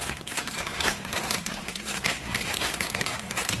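Plastic zip-lock bag crinkling in quick, irregular rustles as hands knead raw shrimp with minced garlic and salt inside it, with a faint steady hum underneath.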